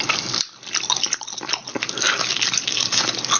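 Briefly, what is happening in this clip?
Close-miked eating: biting into and chewing crunchy fried food, a dense, irregular run of crunches, crackles and wet mouth sounds.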